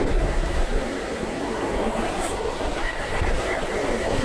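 Ocean surf breaking with wind buffeting the microphone, and a faint run of high ticks in the second half.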